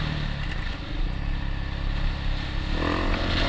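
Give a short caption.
Motocross dirt bike engine heard close up from a camera mounted on the bike, revving hard and falling back again and again as the rider accelerates, shifts and rolls off the throttle.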